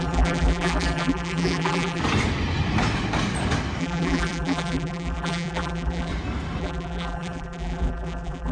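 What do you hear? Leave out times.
Passenger coaches and a caboose rolling past on jointed track: wheels rumbling and clicking over the rail joints.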